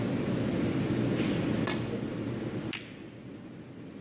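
A snooker cue tip strikes the cue ball with a sharp click about two seconds in. About a second later a second, softer ball-on-ball click follows as the cue ball hits a red, over faint hall ambience.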